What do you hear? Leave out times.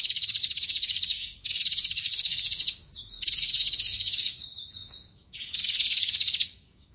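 A prinia singing.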